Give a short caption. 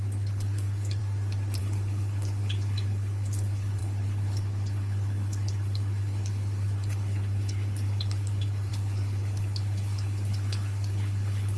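A steady low hum, with faint sizzling of hot oil in a pan.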